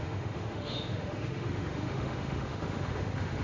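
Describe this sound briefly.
Công nông farm truck's single-cylinder diesel engine chugging steadily as it drives, heard from close behind on a moving motorbike along with road rumble.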